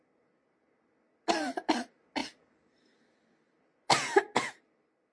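A woman smoking a cigarette coughs in two short bouts: three voiced coughs about a second in, then two more a couple of seconds later.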